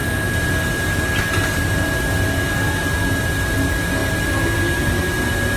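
Steady mechanical drone of a commercial kitchen's extraction hood and fans, a constant high whine over a low hum.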